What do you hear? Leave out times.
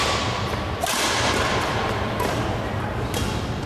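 A badminton rally.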